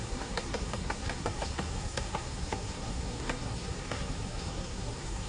Soundscapes > Nature
woodpecker et alt
Soundscape of dawn in a rural landscape. You can hear: turtledoves, pheasants, magpies, grey crows, sparrows and several other unidentified birds. In the background, there is the chirping of crickets and the sound of cars in the distance or passing on a gravel road near the house. In particular, in this recording, you can hear the sound of a woodpecker repeatedly tapping on the bark of a tree not far from the recording point.
ambience, birds, dawn, field-recording, freesound20, italy, nature, outdoor, summer